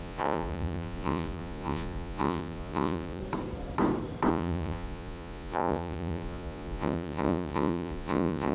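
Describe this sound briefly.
Pen writing on an interactive whiteboard screen: a string of short, sharp taps and clicks at uneven spacing, well over a dozen, as the pen tip meets the board with each stroke.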